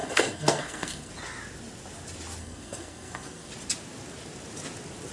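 A few scattered hand claps in the first second, then steady background noise with an occasional single click.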